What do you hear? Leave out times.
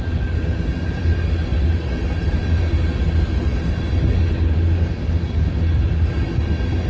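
Freight train of tank cars rolling past at close range: a steady rumble and clatter of steel wheels on the rails.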